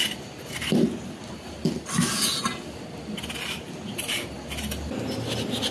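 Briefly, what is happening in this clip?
A kitchen knife peeling a raw chayote by hand: irregular scraping and clicking as the blade strips the skin.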